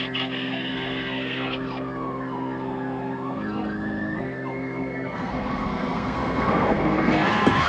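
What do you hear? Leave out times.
Car chase soundtrack.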